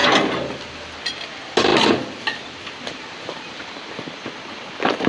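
Steel parts of a McConnel mobile sawbench clanking and rattling as they are unlatched and shifted by hand to convert the saw from crosscut to table mode. The clanks come in three bunches: at the start, about one and a half seconds in (the loudest), and near the end.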